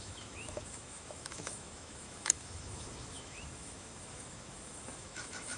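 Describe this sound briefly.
Steady high-pitched insect chorus, a faintly pulsing buzz.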